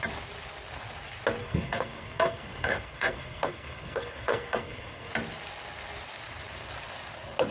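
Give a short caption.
Metal spatula scraping and clinking against a steel wok as cabbage, onions and sliced pork are stir-fried, over a steady frying sizzle.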